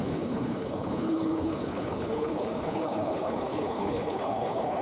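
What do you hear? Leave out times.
Odakyu 3000-series electric train running into the platform: wheels rumbling over the rails, with the whine of its IGBT VVVF inverter and traction motors sliding steadily down in pitch as the train brakes.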